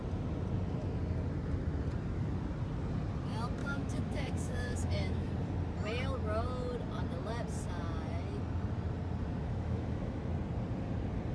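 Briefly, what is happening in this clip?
Steady road and engine noise inside a car's cabin while driving on the highway, a low even rumble.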